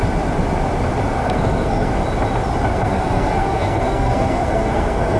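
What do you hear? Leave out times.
Steady low wind rumble buffeting the camera's microphone, with no speech.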